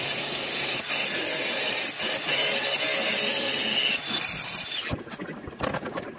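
DeWalt cordless angle grinder grinding steel: a loud hissing rasp with a steady high motor whine for about four and a half seconds, then it stops. A few knocks follow as the grinder is set down on the steel table.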